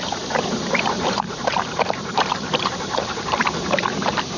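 A black labmaraner dog lapping water from a handheld collapsible bowl, with quick, repeated wet laps and splashes.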